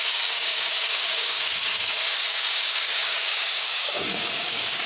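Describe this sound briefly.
Steady sizzling hiss from an open Kamado Joe ceramic grill as juice from smoked whole chickens drips onto the hot grate.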